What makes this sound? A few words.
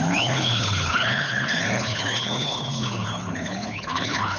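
car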